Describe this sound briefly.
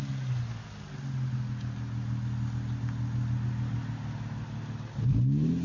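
2003 Infiniti G35's 3.5-litre V6 exhaust with the main muffler deleted: a steady idle, blipped into about six quick revs that climb and fall straight back.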